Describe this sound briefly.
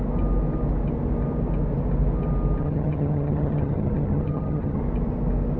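Semi truck's diesel engine running at low speed, heard from inside the cab as the truck manoeuvres into a parking space.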